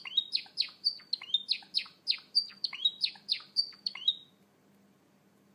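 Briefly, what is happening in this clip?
Java sparrow singing.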